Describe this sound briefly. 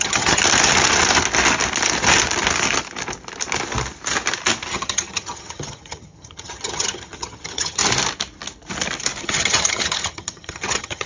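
Shopping packaging being handled and opened.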